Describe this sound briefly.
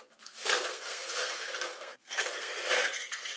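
Empty plastic drink bottles tumbling out of a plastic basket and clattering onto a tiled floor, a long run of hollow clattering broken by short pauses.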